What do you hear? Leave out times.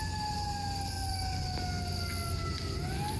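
Emergency vehicle siren in a slow wail.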